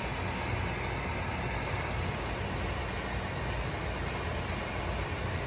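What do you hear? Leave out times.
Large stainless stockpots of birch sap at a rolling boil on a stovetop, a steady low rumble with a hiss as the sap is boiled down into syrup.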